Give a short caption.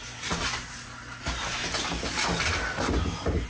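Scattered knocks, clicks and rustles of objects being handled.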